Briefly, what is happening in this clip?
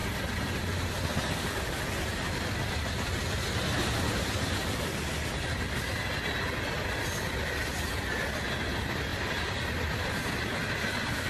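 Loaded aggregate hopper cars of a freight train rolling past: a steady rumble and rattle of steel wheels on the rails, with a few faint knocks as the wheels pass over the rail.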